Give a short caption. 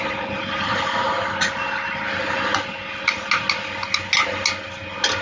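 A wooden spatula knocking and scraping in a metal pot as it pushes garlic cloves around in a little hot oil.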